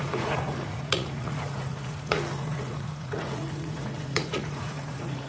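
Wooden spatula stirring eggplant slices into a sizzling masala in a pressure cooker pot, with a few sharp knocks of the spatula against the pot. A steady low hum runs underneath.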